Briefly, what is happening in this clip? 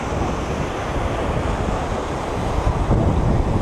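Surf breaking and washing around the pier below in a steady rush, with wind buffeting the microphone in a low rumble.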